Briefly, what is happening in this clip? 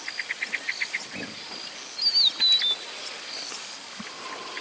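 Lion cubs growling in short bursts as they bite and tug at impala scraps.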